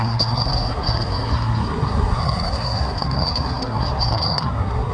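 An insect, cricket- or cicada-like, trilling high and thin on and off over a steady low outdoor rumble.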